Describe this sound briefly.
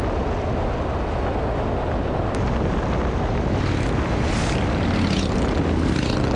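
Touring motorcycles passing on the road.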